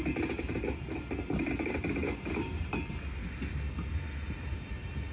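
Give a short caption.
Double-deck InterCity train passing, pushed by a DB class 146 electric locomotive.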